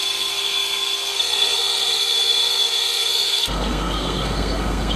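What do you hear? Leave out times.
Wood lathe running at steady speed with a thin, even whine, as abrasive paste is polished onto the spinning bottle stopper.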